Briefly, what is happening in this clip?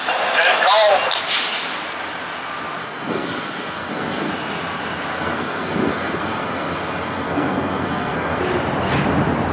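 Diesel-electric freight locomotive engines running as a two-unit lash-up pulls a cut of covered hoppers slowly through the yard.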